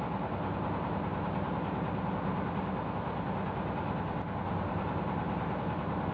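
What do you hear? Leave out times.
A small engine running steadily at idle, with an even low pulse.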